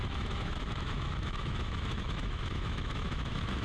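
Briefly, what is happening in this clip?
Heavy wind buffeting on the microphone over a 1984 Royale S2 Sports 2000 racer's Ford 2.0-litre four-cylinder engine, driven hard on track. The engine note climbs again and again as it pulls through the gears.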